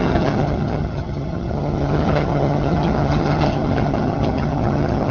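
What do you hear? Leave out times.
JCB 3DX backhoe loader's diesel engine working hard, its revs rising and falling several times as the front bucket drives into a pile of stones and scoops them, with stones clattering and scraping against the steel bucket.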